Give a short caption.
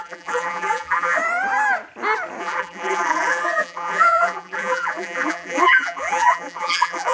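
A litter of ten-day-old puppies whimpering and squealing, many short rising-and-falling cries overlapping without a break.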